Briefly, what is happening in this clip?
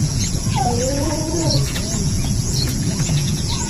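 Turkeys and other farm fowl calling.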